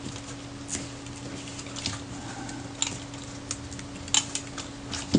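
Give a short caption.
Fingers pressing and smoothing glued leather covering onto the metal body of a Rolleiflex Automat TLR, with the camera handled and shifted on the bench: irregular small clicks and taps, some in quick clusters.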